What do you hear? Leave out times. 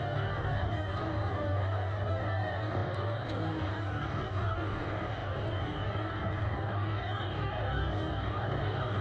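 Dirt-track race car's engine running hard at racing speed, heard from inside the cockpit, its pitch rising and falling with the throttle.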